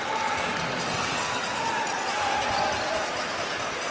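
A basketball being dribbled on a hardwood court, over the steady background noise of an arena crowd.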